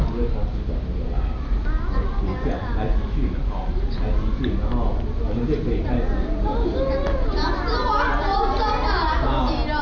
埔里國小, Puli Township - Vocal exercises
Students Choir, Vocal exercises
19 May, 08:26